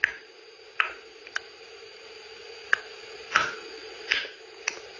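A series of sharp, short clicks, about seven at irregular intervals of half a second to a second and a half, over a steady faint hum.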